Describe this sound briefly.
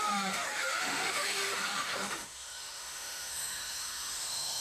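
Dremel oscillating multi-tool running as its flush-cut blade cuts into the model airplane wing around a hatch opening.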